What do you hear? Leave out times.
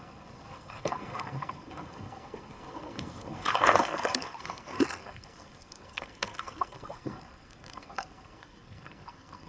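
Canoe paddle strokes in calm water: irregular splashes and drips as the paddle dips and lifts.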